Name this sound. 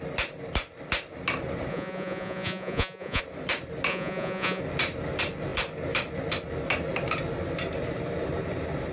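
hammer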